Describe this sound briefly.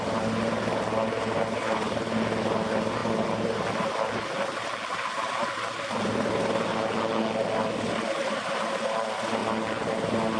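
Sikorsky S-76A twin-engine helicopter running on the ground with its main and tail rotors turning as it taxis backwards: a loud, steady turbine and rotor sound with several held tones.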